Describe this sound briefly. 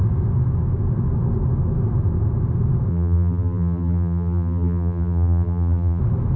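Hyundai Sonata driving at a steady pace: an even, low rumble of engine and tyre noise that stays unchanged throughout.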